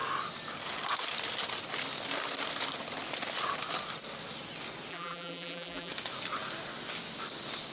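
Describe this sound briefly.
Trapped sparrows fluttering and flapping their wings as they are handled into a woven bamboo basket, with scattered sharp taps, rustles and a few short bird calls.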